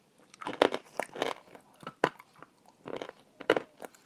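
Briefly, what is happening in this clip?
Close-miked biting and chewing of frozen yogurt spooned from the tub: loud, irregular crunches one after another.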